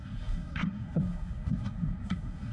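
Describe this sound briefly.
A few light clicks and knocks from metal furniture hardware and a screwdriver being handled against particleboard panels during cabinet assembly, over a steady low rumble.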